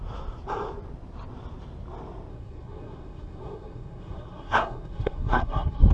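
A man breathing hard, catching his breath after a sprint, the puffs close on a body-worn camera mic. About four and a half seconds in there is a sharp knock, then quick, louder footsteps on the track as he starts running again.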